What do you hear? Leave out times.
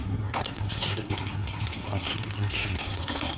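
Small plastic toy kitchen pieces being picked up, moved and knocked together: irregular light clicks and clatters. A steady low hum runs underneath.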